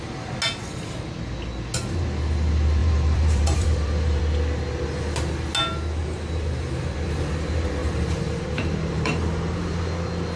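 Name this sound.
spoon and pan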